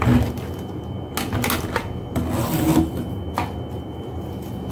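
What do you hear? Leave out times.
Plastic parts and the ribbed hose of a Kärcher WD1 wet and dry vacuum being handled and fitted together by hand.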